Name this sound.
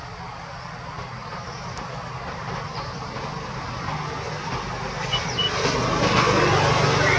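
ambient noise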